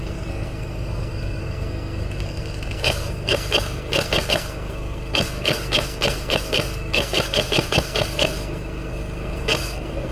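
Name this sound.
airsoft gun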